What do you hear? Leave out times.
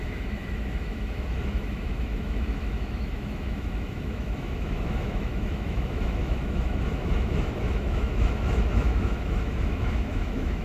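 A freight train of autorack cars rolling past, a steady rumble and rattle of steel wheels on the rails.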